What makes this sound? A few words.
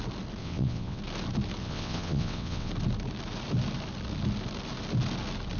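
rain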